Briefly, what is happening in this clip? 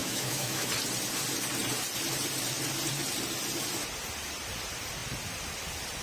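Heavy rain falling in a steady hiss, with water streaming onto the ground in the last part.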